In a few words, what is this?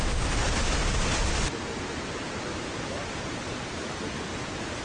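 ambient noise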